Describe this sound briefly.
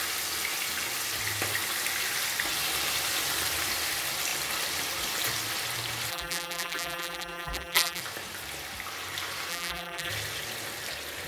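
Pieces of liver sizzling in hot oil in a pot while being stirred with a metal slotted spoon.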